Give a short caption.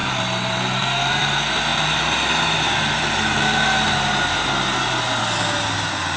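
Kubota M6040SU tractor's four-cylinder diesel engine running steadily.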